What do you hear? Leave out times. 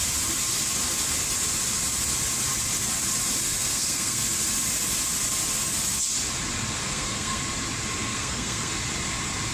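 Steady hiss and machine hum of a robotic liquid spray-painting booth at work, with a faint steady tone and a few light clicks.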